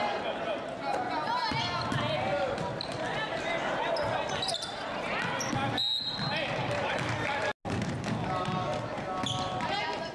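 A basketball being dribbled on a hardwood gym floor, with shouting voices of players and spectators echoing in the gym. The sound cuts out for an instant about seven and a half seconds in.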